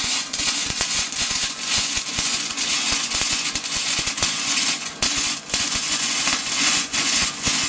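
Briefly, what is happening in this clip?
MIG welding arc crackling and sizzling as a bead is run around the inside of a steel bearing race; the bead is meant to shrink the race so it falls out of its seat.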